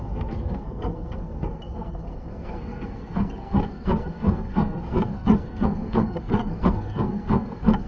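Hunslet-built steam locomotive Y542 running slowly over light-railway track, heard from its front buffer beam: a rhythmic run of knocks and clicks from the engine and wheels with a steady hiss beneath, the beat growing louder and more regular about halfway in.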